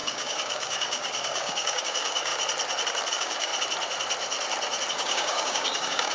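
Live-steam model of the Lynton and Barnstaple locomotive Lew running along garden track: a rapid, steady chuffing of its exhaust mixed with the hiss of escaping steam.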